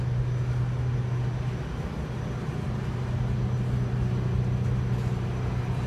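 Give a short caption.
Canadian Pacific freight train's boxcars rolling past, steel wheels on the rails making a steady low rumble.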